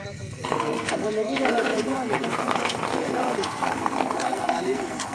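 Indistinct voices, with the metal hand pump's handle clacking about once a second as it is worked.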